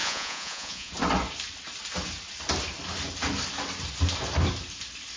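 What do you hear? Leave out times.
Fresh spinach leaves sizzling in hot oil in a frying pan as they wilt. Sharp knocks and clatter come again and again as the leaves are stirred and the pan is handled.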